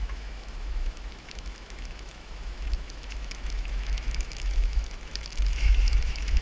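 Skis sliding through deep powder snow, with a low rumble of wind on the camera microphone and light crackling that grows louder in the last second or so as the skier picks up speed.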